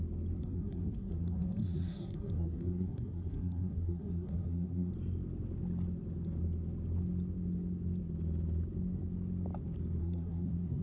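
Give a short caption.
Yamaha WaveRunner FX HO jet ski's engine idling steadily with a low rumble, with scattered light clicks over it.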